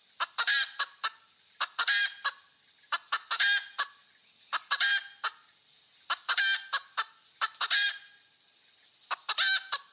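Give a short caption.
Hen cackling over and over: loud, sharp calls in quick runs of several at a time, with short pauses between the runs.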